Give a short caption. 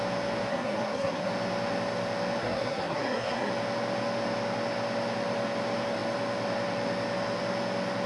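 Steady hum with one constant mid-pitched tone over a soft hiss, unchanging throughout: the room tone of a running computer.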